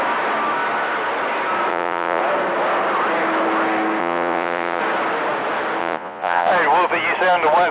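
CB radio receiver static between transmissions: a steady hiss of band noise with faint whistling tones through it, until a voice comes back on about five and a half seconds in.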